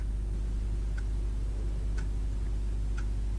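A clock ticking faintly, one tick a second, over a low steady hum.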